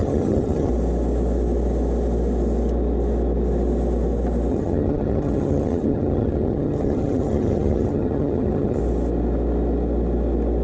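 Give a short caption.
Spray booth exhaust fan running with a loud, steady low drone. Above it, the hiss of an airbrush spraying white base coat drops out briefly several times.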